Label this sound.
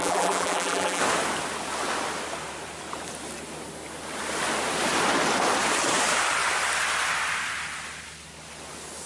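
waves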